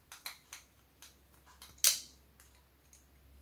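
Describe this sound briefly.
Sparse small metallic clicks and taps of a screwdriver working the screws of a Stihl MS361 chainsaw carburetor.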